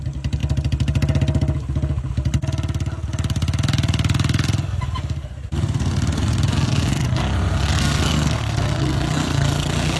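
Royal Enfield Bullet motorcycle running under throttle with a fast, pulsing exhaust beat while it is ridden across soft, ploughed ground. The sound drops out briefly about five seconds in and comes straight back, rougher and hissier.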